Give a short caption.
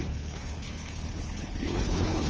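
Quad bike (ATV) engine running under way on a dirt trail, its note rising and falling as the throttle is worked.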